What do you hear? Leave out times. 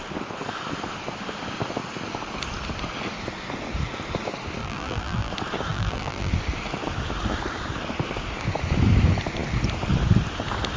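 Snowstorm wind rushing in a steady hiss.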